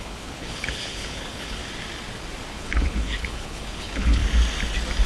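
Skis setting off and sliding over packed snow, starting about two and a half seconds in, with wind rumbling on the camera's microphone as speed builds. Before that it is faint, with a few light clicks.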